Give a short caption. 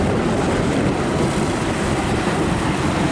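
Wind buffeting the microphone in a steady rush, with the jet engines of a Boeing 787 on final approach mixed in.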